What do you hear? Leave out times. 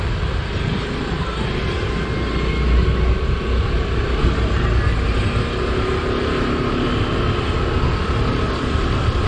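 Yamaha NEO single-cylinder scooter under way: the engine runs steadily under a heavy low rumble of wind and road noise, with a faint whine that slowly drifts in pitch.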